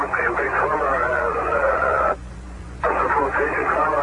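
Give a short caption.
A man's voice over a narrowband two-way radio link, too garbled to make out.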